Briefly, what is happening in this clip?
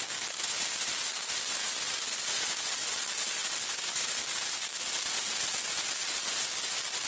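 Sparkler burning.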